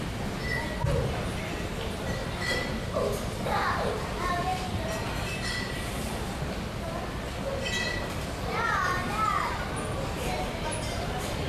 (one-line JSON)
{"title": "UK - Ambience Gatwick Airport north terminal - 13 13 - 03 11 2010", "date": "2010-11-03 13:13:00", "description": "waiting for my flight. The screaming Italian family; people missing the plane and I am about there...", "latitude": "51.16", "longitude": "-0.18", "altitude": "69", "timezone": "Europe/London"}